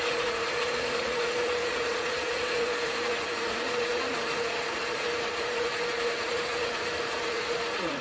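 Moulinex countertop blender running at one steady speed, blending a liquid mix of oil, sugar and vanilla, with a constant motor whine; near the end it is switched off and winds down with falling pitch to a stop.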